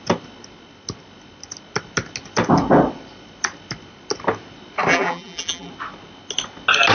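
Computer keyboard typing: scattered, unevenly spaced keystrokes as a short terminal command is typed.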